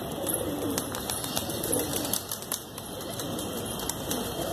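Desi high-flyer pigeons cooing, several overlapping low calls at once, with a few light clicks.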